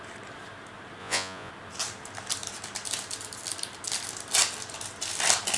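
Foil trading-card pack wrapper being torn open and crinkled by hand: a single sharp click just over a second in, then a run of crackly rustles and tearing, loudest near the end.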